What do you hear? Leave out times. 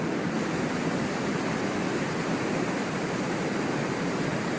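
Water rushing over boulders in a rocky creek below a waterfall.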